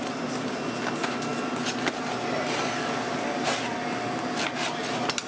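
Serrated bread knife sawing through crusty seeded hoagie rolls, with scattered sharp knocks and scrapes of the knife and roll on the cutting board. Under it runs a steady hum and the chatter of a busy shop.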